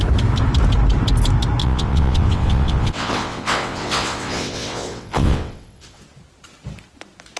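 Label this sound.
car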